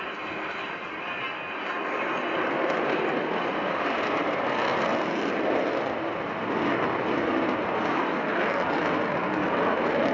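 Lockheed F-22 Raptor's twin Pratt & Whitney F119 turbofans as the jet flies overhead: loud, steady jet noise that grows louder about two seconds in.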